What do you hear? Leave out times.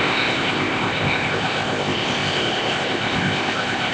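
Electric drill boring into the tiled bathroom wall to mount a towel ring: a steady loud motor whine over grinding noise.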